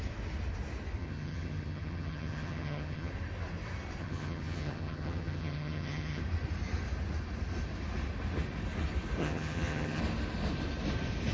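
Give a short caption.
Freight train's covered hopper and tank cars rolling past: a steady rumble of steel wheels on the rails.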